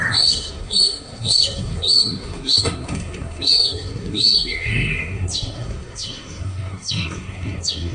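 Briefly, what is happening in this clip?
Long-tailed shrike (cendet) calling loudly.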